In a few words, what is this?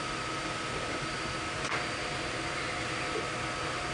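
mouse click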